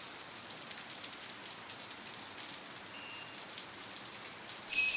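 Steady rain falling. About five seconds in, a bright chime strikes and rings out with several high tones, slowly fading.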